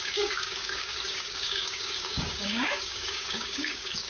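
Whole fish frying in hot oil in a wok: a steady sizzle.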